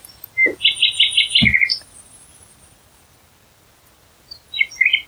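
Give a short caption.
A small bird chirping in two quick runs of short, high notes.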